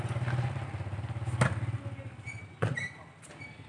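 An engine running with a steady, pulsing hum that fades about two seconds in, and two sharp thuds of a football being kicked, about a second and a half and nearly three seconds in.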